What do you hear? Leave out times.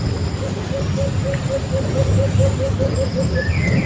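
Insects buzzing steadily.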